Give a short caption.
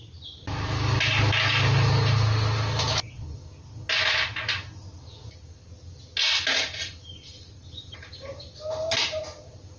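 Kitchen knife chopping almonds, cashews and pistachios on a stainless steel plate: sharp, irregular clicks of the blade striking the metal.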